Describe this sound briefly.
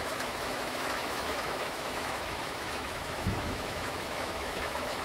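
Steady rain falling during a hurricane, an even hiss, with a few brief low thumps.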